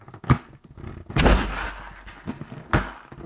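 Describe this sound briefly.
Rubber balloons being handled and squeezed.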